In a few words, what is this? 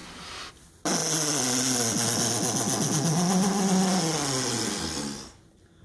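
human blowing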